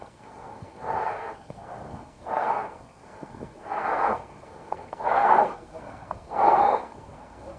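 A person breathing hard and close to the microphone, with one heavy rasping breath about every second and a half, each breath louder than the last, as from exertion while moving fast on foot.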